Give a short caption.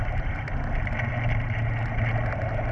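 Small go-kart running steadily as it drives around the track, heard from on board the kart, with three short dips in the sound.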